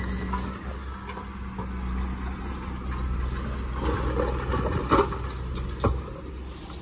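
Heavy diesel earthmoving machinery running steadily at low revs, with two short sharp knocks about four and a half and five and a half seconds in.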